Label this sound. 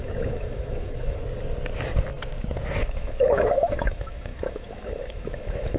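scuba bubbles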